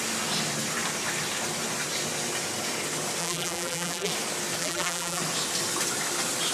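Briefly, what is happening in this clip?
Water running steadily into a koi pond, a continuous even rush.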